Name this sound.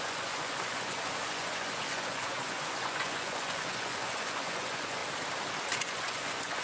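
wood sawing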